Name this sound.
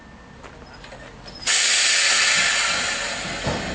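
electric tram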